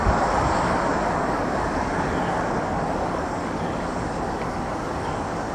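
Steady outdoor rushing noise picked up by a point-and-shoot camera's built-in microphone raised on a pole at the roof gutter, with a sharp knock at the start and a fainter one about half a second later.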